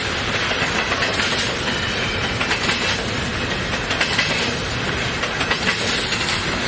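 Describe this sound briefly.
Double-stack intermodal freight train's container well cars rolling past: a steady rumble of steel wheels on rail, with clickety-clack as the trucks pass over rail joints.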